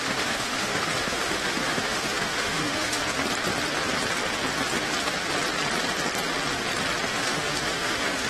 Alouette campground - Golden Ears Provincial Park - Camping sous la pluie
Le début d'une longue nuit pluvieuse telle qu'on pouvait l'entendre de l'intérieur de la tente.